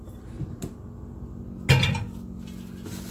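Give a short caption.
Parchment paper crinkling as it is crumpled and pressed into a round metal cake pan.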